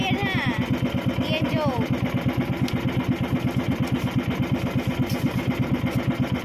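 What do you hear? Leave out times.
Outrigger boat's engine running steadily underway, with an even, rapid pulsing beat.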